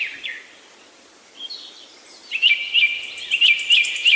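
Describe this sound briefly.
Wild birds singing and chirping in overlapping bouts of quick trills and falling phrases, with brief quieter lulls between them.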